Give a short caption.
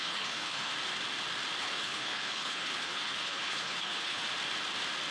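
Steady, even hiss with no bounces, sneaker squeaks or voices standing out from it.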